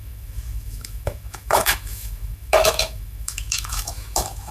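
Clear plastic slime tub being handled: a run of short crinkling, crackling plastic noises, the loudest about two seconds in and another near three seconds.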